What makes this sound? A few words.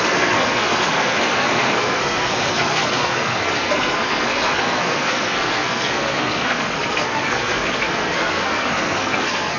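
rain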